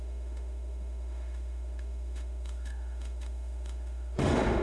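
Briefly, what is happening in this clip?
Aerial fireworks shell bursting high overhead.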